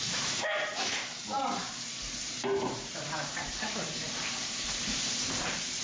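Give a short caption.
Scallops frying in hot oil, a steady sizzle.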